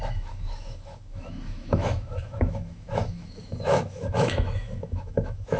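Pencil scratching on watercolour paper in short, uneven strokes as outlines are sketched.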